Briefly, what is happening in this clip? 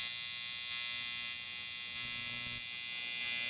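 TIG welding arc on aluminium, a steady electrical buzz.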